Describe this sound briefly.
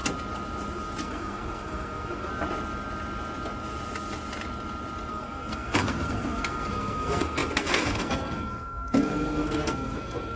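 Xerox AltaLink B8055 laser printer running a print job: a steady high whine with low squeaks that come and go as paper is pulled through. The owner puts the worse squeaking and odd paper pulling down to heavy use, with the machine due for a rebuild.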